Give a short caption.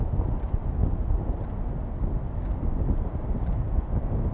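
Wind rumbling on the microphone with surf behind it: a steady rushing noise, heaviest in the low range.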